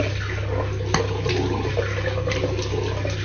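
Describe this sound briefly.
Tap running into a bathroom sink while water is splashed onto the face to rinse off foaming cleanser, with irregular splashes over the steady flow.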